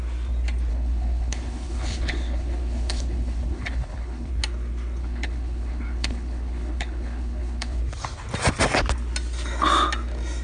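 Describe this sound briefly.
Franz Hermle pendulum clock movement ticking steadily, with evenly spaced clicks.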